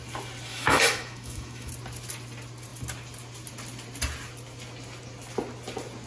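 Kitchen handling sounds at the counter: one sharp knock about half a second in, then a few light clicks and taps, over a low steady hum.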